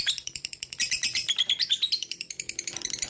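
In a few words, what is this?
lovebird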